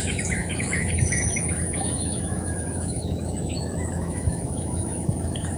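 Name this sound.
bird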